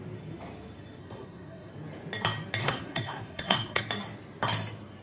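Utensils clinking and knocking against plates and bowls: quiet at first, then from about halfway a quick string of sharp clinks, some ringing briefly.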